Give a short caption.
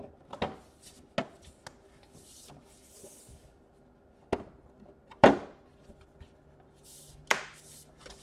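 Scattered clicks and knocks of hands pressing and handling a laptop's aluminium bottom cover on a desk, seating it into place.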